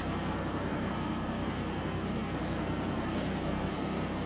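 Cabover semi truck's diesel engine idling steadily, heard from inside the cab.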